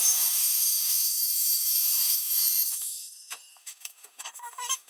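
Handheld circular saw cutting across a pine 1x8 board for about three seconds, a high whine over the rasp of the blade through the wood. The blade then spins down with a fading whine, and a few knocks and rattles follow as the saw and the cut board are handled.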